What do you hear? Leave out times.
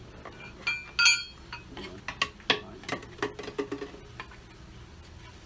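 Steel chisel bits for an electric breaker hammer being handled: scattered metal clinks and clicks.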